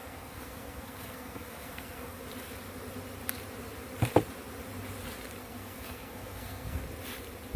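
Honey bees buzzing steadily around opened hives, a low even hum, with a brief thump about three and a half seconds in.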